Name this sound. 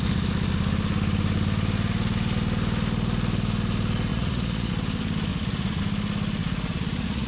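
utility vehicle engine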